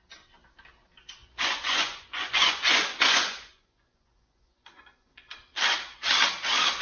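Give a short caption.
Cordless power driver run in a string of short trigger bursts, spinning nuts onto the engine mount studs. It starts with a few light clicks.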